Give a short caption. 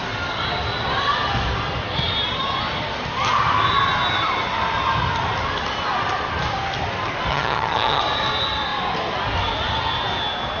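Indoor volleyball play in a large gym hall: the ball being hit and bouncing, and sneakers squeaking on the hardwood court, over the talk and shouts of players and spectators.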